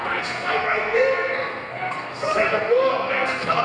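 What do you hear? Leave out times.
Voices calling out during a wrestling bout, with a few dull thuds from the wrestlers on the mat.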